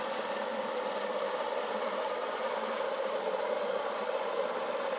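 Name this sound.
outboard motor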